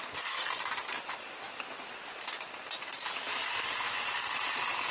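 A few faint handling clicks, then about three and a half seconds in the small electric motor of a nasal hair trimmer starts spinning a small black propeller and runs as a steady, faint whir.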